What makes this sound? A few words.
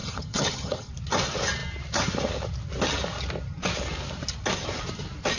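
knocking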